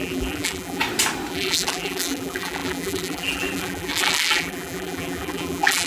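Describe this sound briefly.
Scattered light clicks and taps of a butter knife and an icing cup against a baking pan as icing is poured and spread over cinnamon rolls.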